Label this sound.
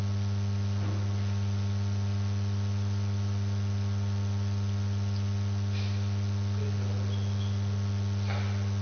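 electrical hum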